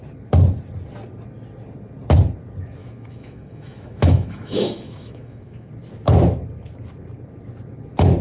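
Soft clay slapped down hard onto a work table five times, about every two seconds, as a big slab is thrown out by hand.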